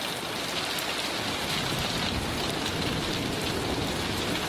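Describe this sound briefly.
Heavy rain pouring down, a steady dense hiss.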